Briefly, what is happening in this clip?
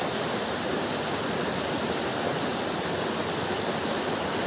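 Steady rushing of flowing water, an even, unbroken hiss.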